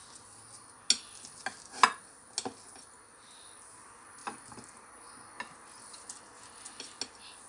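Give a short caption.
Serving spoon scooping potato salad from a china bowl onto a plate: scattered light clicks and knocks of the spoon against the crockery.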